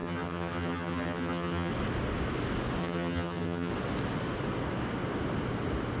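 Steady rushing of sea surf breaking on the shore, mixed with wind buffeting the microphone.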